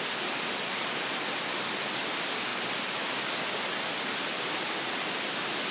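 Steady, even hiss of a quiet room recorded at high gain, with no knocks, taps or other events.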